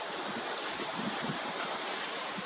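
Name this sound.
elephant feeding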